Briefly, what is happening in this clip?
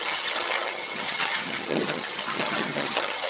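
Water sloshing and splashing in a tipped cement mixer drum.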